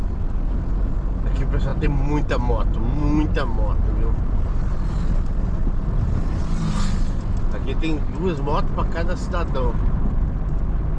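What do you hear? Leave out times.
Inside a Mercedes-Benz Sprinter van on the move: the engine and tyres make a steady low drone.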